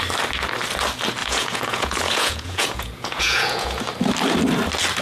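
Cardboard mailing box being opened: packaging crinkling and rustling, with scissors cutting into the packing tape.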